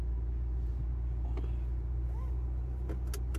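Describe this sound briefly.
Ferrari 488 Spider's twin-turbo V8 being started.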